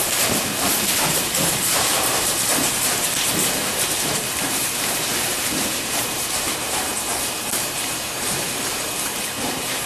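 Hooves of an appendix quarter horse trotting in hand on soft dirt arena footing: a faint, irregular patter of muffled beats, with one sharp click about seven seconds in.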